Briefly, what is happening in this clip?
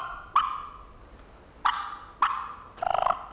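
Turkey clucks and purrs: four sharp single clucks.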